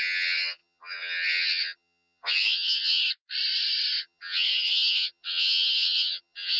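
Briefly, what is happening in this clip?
Recorded lure call of a chồn đèn (mongoose).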